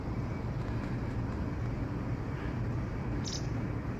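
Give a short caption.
Steady low rumble of railway station ambience.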